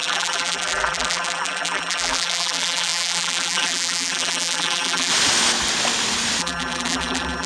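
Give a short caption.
Steady rushing and splashing of a small waterfall pouring down a rock ledge into a lake.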